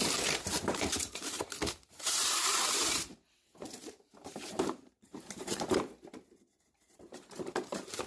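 A cardboard box is handled as a used CV axle is slid back into it, the cardboard rubbing and scraping in a string of noisy bursts. The densest burst comes about two seconds in.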